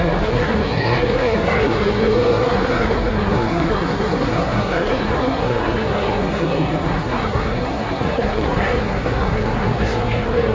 Taipei Station, Taipei city, Taiwan - soundwalk
Taipei City, Zhongzheng District, 台北車站(東三)(下客)